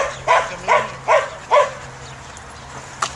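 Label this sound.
dog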